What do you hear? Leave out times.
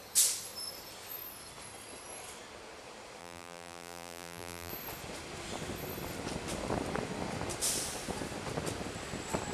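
City street traffic with an articulated bus alongside.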